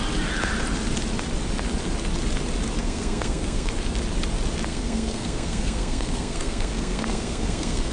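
Crackling surface noise added to old film footage: a steady hiss with scattered sharp clicks and pops.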